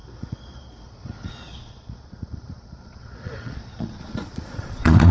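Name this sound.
trailer vent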